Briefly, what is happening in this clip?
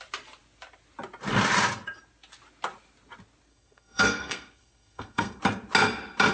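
Small clicks and knocks from steel rebar and wire being handled in a plastic bucket as the wire is fastened around the rebar.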